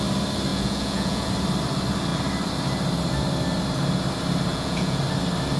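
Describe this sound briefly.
Car engine idling, a steady low running sound.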